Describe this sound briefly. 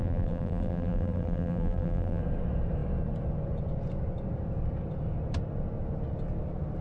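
Volvo FH truck driving, heard from inside the cab: a steady low rumble of drivetrain and tyre noise.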